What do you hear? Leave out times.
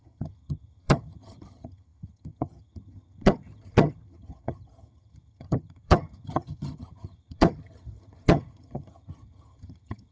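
Cleaver chopping raw chicken wings on a thick wooden chopping block.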